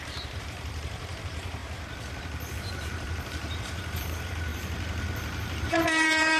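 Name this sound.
diesel locomotive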